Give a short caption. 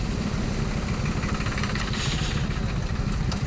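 Motorcycle engine running steadily while being ridden, a dense, even low rumble.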